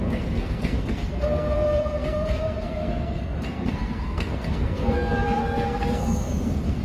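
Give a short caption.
Container freight train's wagons rolling past: a steady low rumble with clicking of the wheels over rail joints, and about a dozen short squeals from the wheels scattered through it.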